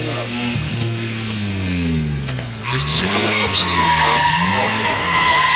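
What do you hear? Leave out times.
A car driven hard in a drift: its engine revs fall and rise several times.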